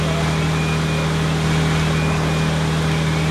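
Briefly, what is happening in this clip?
Diesel engines of fire engines running steadily at a fire scene, a loud, constant low hum.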